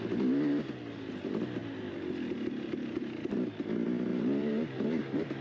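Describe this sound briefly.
KTM 300 EXC TPI's single-cylinder two-stroke engine pulling the bike along a dirt trail, its revs rising and falling with the throttle.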